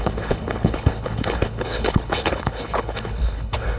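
Footsteps on gritty asphalt: irregular scuffs and crunches of shoes walking over debris, with low rumble from a handheld camera being carried.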